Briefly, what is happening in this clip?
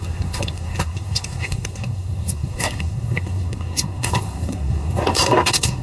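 A motor vehicle's engine running with a low rumble, growing louder.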